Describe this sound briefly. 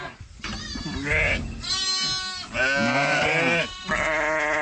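A crowded flock of sheep and goats bleating, many calls one after another and often overlapping.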